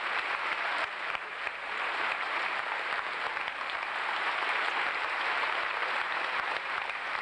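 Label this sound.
applause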